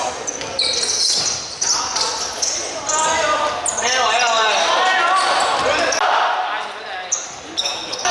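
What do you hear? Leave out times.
Basketball game in a large indoor hall: a basketball bouncing on the wooden court amid players' shouting voices, which echo in the hall.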